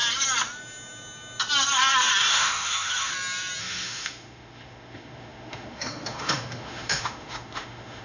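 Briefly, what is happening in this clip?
Rotary tool with a small cut-off disc running at high speed and cutting along the plastic seam of an AC adapter case; its whine sags in pitch as the disc bites and recovers.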